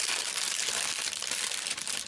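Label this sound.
plastic bag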